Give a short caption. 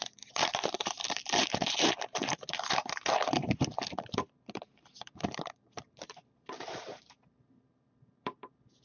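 Foil wrappers of trading-card packs crinkling and tearing as the packs are opened and the cards pulled out.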